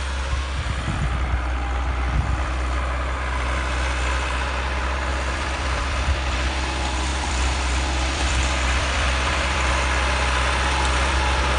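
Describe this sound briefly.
Massey Ferguson 385 tractor's four-cylinder diesel engine running steadily under load while pulling a cultivator through the soil, growing steadily louder as the tractor draws near.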